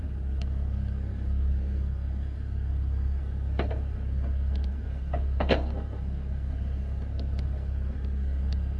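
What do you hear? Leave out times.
Fishing boat's engine running with a steady low drone.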